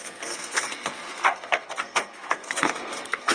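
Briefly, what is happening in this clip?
Inflated thin plastic bags crinkling and rustling as a person moves among them, a dense stream of crackles and small clicks that swells and eases.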